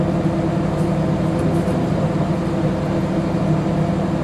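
Steady droning hum of a passenger train standing still, its diesel machinery running at idle with several steady low tones, and one faint click at the start.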